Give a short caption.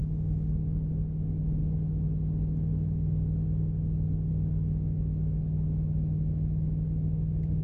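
Car engine and road noise heard from inside the cabin while driving.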